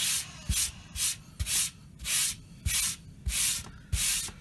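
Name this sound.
rubbing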